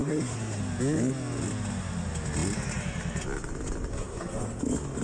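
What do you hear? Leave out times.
Several dirt bike engines, among them a Yamaha YZ125X two-stroke, revving in repeated quick throttle blips, each a short rising and falling whine.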